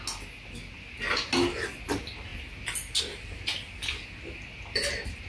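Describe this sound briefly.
Metal spoon and chopsticks clinking and scraping against ceramic bowls as two people eat, a scatter of light, irregular clinks.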